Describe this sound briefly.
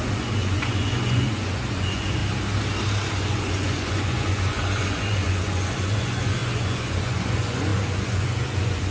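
Steady low rumble.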